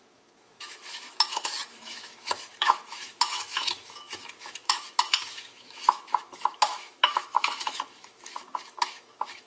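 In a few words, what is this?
kitchen utensils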